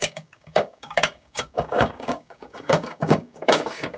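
Xbox Series X parts being fitted back together by hand: a run of about a dozen irregular light clicks and taps of metal and plastic pieces.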